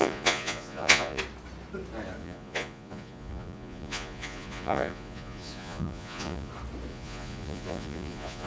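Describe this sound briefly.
Scattered knocks, clicks and clatter of film lighting and camera gear being handled and moved in a small room.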